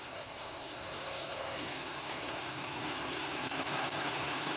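Radio-controlled model speedboat's electric motor humming at a steady, low pitch as the boat runs across the water, getting gradually louder as it comes closer.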